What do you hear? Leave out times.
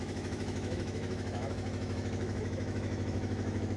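An engine idling steadily close by, a low even drone that pulses rapidly, with people's voices faintly over it.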